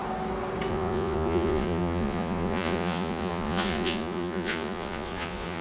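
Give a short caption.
A steady low hum with a scattered series of short, sharp clicks and light knocks.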